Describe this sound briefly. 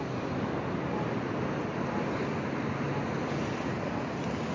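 Articulated city bus pulling in and idling at a stop, its engine running steadily.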